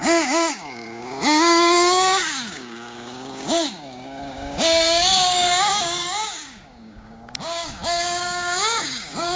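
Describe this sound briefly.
A 1/8-scale nitro RC truggy's small two-stroke glow engine revving up and down over and over as it is driven, its pitch rising and falling with the throttle.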